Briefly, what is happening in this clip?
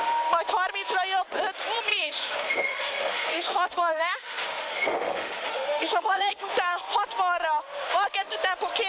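A man speaking rapidly and almost without pause, reading rally pace notes in Hungarian over the crew's helmet intercom, with the rally car's engine and road noise underneath.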